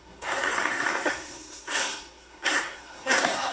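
A performer making raspy mouth noises, mock farts, in three bursts: one of about a second starting about half a second in, a short one past the middle, and another near the end.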